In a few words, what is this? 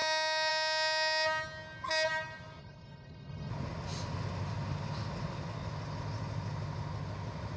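locomotive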